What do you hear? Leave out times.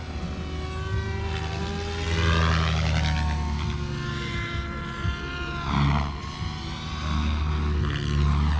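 SAB Kraken 580 electric RC helicopter flying and manoeuvring overhead. The whine of its motor and rotors sweeps up and down in pitch again and again as it swoops and passes.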